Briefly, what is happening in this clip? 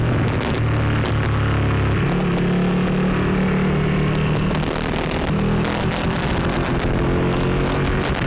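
Ducati Panigale 959's V-twin engine pulling uphill, its pitch holding, stepping and gliding up and down with the throttle and gear changes, under a steady rush of wind buffeting the camera.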